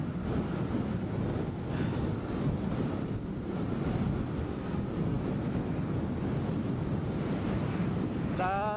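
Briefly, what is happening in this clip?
Loud, steady wind rush buffeting the microphone of a camera on an electric bike riding along a road.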